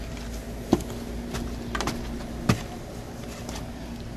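A few short, light knocks and clicks, like things being handled, over a steady low hum.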